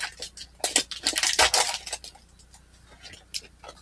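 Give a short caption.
The foil wrapper of a trading-card pack being torn open and crinkled by hand.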